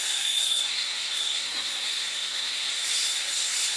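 Logosol sliding table saw running at full speed while a long wooden strip is fed through the blade: a steady hissing rush with a high whine over it.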